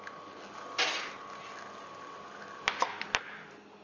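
Espresso machine running as a shot pours into a small glass tumbler, with a brief whoosh about a second in. Near the end come three sharp clicks as the glass shot tumblers are set down on a stone counter.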